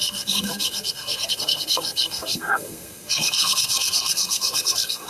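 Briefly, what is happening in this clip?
Paper towel rubbing chalk pastel into paper in quick back-and-forth strokes, blending the colours.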